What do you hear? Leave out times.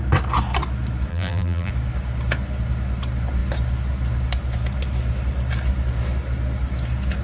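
Trading cards and clear plastic card holders handled by hand.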